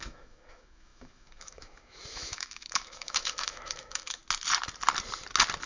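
A trading card pack's wrapper being torn open and crinkled by hand: a hissing crinkle about two seconds in, then a run of sharp crackles and clicks.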